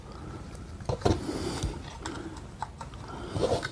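Light scattered clicks and scraping as a relay's pins are pushed back into the holes of a dishwasher control circuit board, the sharpest click about a second in.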